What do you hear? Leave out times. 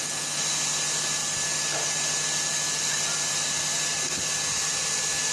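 A two-cavity semi-automatic PET bottle blow-moulding machine running, with a steady hiss of air and several sharp clacks from the mould station.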